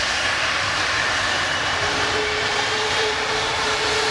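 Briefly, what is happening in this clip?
Airbus A330-300's Rolls-Royce Trent 700 turbofans running at low power as the airliner moves slowly past at close range.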